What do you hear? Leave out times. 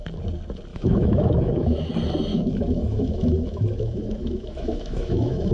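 Scuba diver's regulator breathing heard underwater.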